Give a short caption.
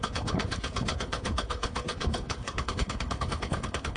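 Hydraulic rock breaker on a Hidromek 140 excavator hammering rock with a rapid, steady train of blows over the diesel engine.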